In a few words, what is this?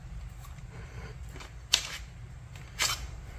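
holster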